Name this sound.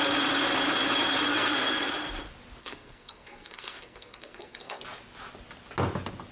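lathe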